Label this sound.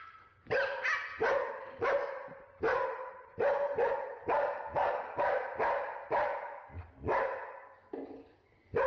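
dog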